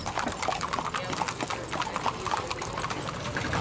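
Hooves of several horses walking on asphalt, an irregular overlapping clip-clop.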